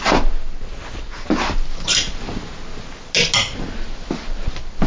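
Clothes hangers clinking and scraping on a wardrobe rail as a garment is hung up: several short clinks and knocks a second or so apart, the sharpest pair about three and a half seconds in.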